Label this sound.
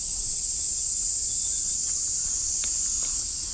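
insects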